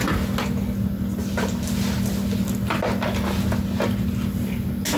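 A few short clicks and knocks from objects being handled, the loudest near the end, over a steady low hum.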